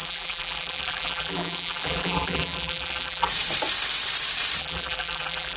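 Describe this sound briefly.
Onion, tomato, garlic and black olives sizzling steadily in oil in a nonstick frying pan over medium heat.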